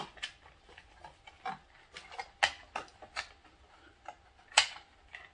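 Light, irregular plastic clicks and taps from handling and fitting a small plastic compartment cover on the underside of a toy RC car, with a few sharper snaps among softer ticks.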